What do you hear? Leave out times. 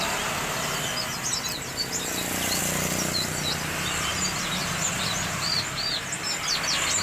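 A caged white-eye (pleci), a wild-caught bird just starting to sing, gives bursts of fast, high twittering chirps several times. A low rumble of passing traffic swells and fades underneath.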